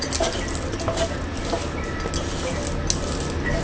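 A hand tossing and mixing spice-coated paneer cubes on a brass plate: quiet, soft squishing with light irregular ticks.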